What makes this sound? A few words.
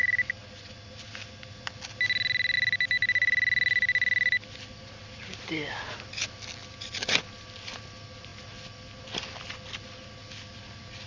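pinpointer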